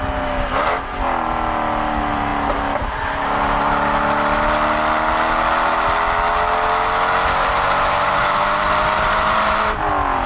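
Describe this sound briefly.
Chevrolet Corvette C5 Z06's LS6 V8 heard from inside the cabin, accelerating hard with the revs climbing and dropping at several upshifts.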